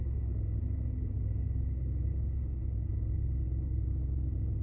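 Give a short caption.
Bentley Continental GT W12's twin-turbo 6.0-litre W12 engine idling, a steady low rumble heard from inside the cabin.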